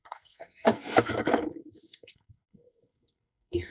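A click, then scratchy paper rustling about a second in as a correction tape dispenser is worked on a planner page. Near the end comes a short clatter and rustle as the dispenser is put down and the sheet moved.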